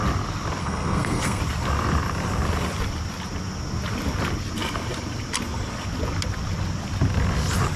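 Low steady rumble of wind and water against a fishing kayak, with a few sharp clicks or taps; the loudest comes about five and a half seconds in.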